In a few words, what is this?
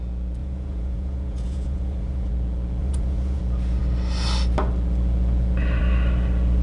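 wire stripper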